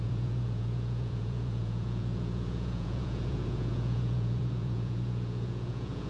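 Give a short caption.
Beech 18 twin radial engines and propellers droning steadily inside the cockpit.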